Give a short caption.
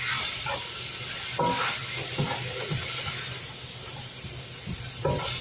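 Swiss chard sizzling faintly as it wilts in a nonstick skillet, stirred with a spatula that scrapes and taps against the pan now and then.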